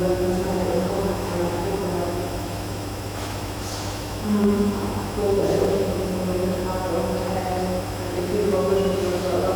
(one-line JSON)
{"title": "Berlin Klosterstr - quiet subway station", "date": "2009-12-06 22:15:00", "description": "sunday night quiet subway station. buzz and beeps of lamps and electric devices. people talking. steps.", "latitude": "52.52", "longitude": "13.41", "altitude": "39", "timezone": "Europe/Berlin"}